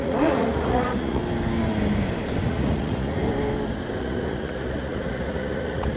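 Yamaha R1 sport bike's inline-four engine running under a rider on the road, its note falling over the first couple of seconds as the throttle eases off, then settling into a quieter steady cruise. Wind and road noise run underneath.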